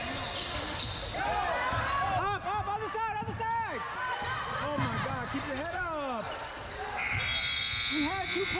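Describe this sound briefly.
Sounds of a basketball game in a gym: a ball dribbling on the hardwood, sneakers squeaking in short sliding chirps, and voices of players and spectators echoing in the hall.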